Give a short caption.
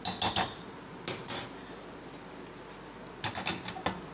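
A steel cooking pot and utensils clinking and knocking against the counter and bowls while noodles are dished out, in four short bursts of clatter.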